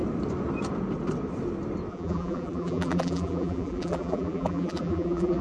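Car driving along a road, heard from inside the cabin: steady engine and road noise with a low hum. A few light clicks come in the middle.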